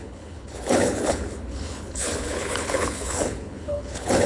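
Plastic candy wrappers crinkling as a handful of wrapped lollipops and gummies is handled, in several short rustling bursts.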